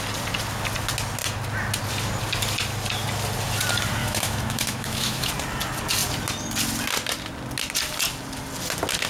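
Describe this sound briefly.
Ripe mulberries falling from the tree onto plastic tarps, each berry landing with a sharp tap on the plastic. The taps come at irregular times, sometimes several in quick succession.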